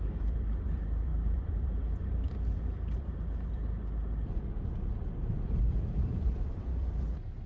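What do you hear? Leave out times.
Car driving, heard from inside the cabin: a steady low rumble of road and engine noise.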